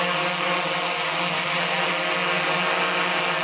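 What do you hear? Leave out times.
Quadcopter drone's propellers and motors whirring with a steady hum and whine.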